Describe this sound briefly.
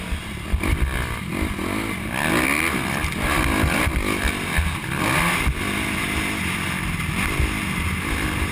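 Dirt bike engine revving up and down as it is ridden around a motocross track, heard from a helmet-mounted camera, with sharp knocks now and then.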